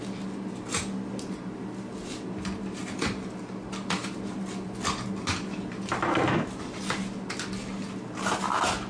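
Scattered clicks, knocks and scrapes of hands and a small metal tool working at a blown speaker driver's cone and spider to free it from the frame, with louder scraping about six seconds in and again near the end, over a faint steady hum.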